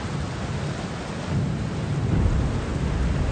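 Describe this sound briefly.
Thunderstorm.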